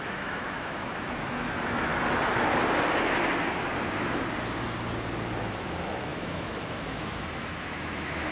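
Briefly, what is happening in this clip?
Road traffic.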